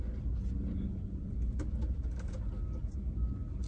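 Steady low background rumble, with a few faint clicks and taps scattered through it.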